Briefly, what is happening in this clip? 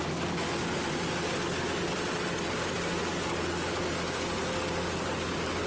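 Kubota DC-105X combine harvester's diesel engine and threshing machinery running steadily under load as it cuts rice.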